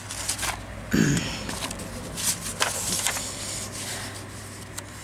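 Paper being handled on a craft table: scattered rustles, light scrapes and small taps, with a brief murmur of voice just under one and a half seconds in and a steady low hum underneath.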